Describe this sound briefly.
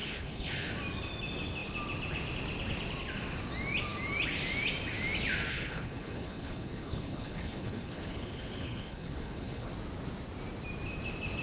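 Steady high insect drone with birds singing over it: arching, falling phrases and quick upward-sweeping notes.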